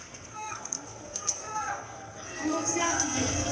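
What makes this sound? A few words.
weapon strikes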